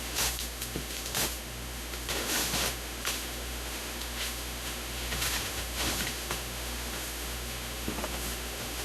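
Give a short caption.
Cardboard shipping box being opened: tape slit with a box cutter and the flaps folded back.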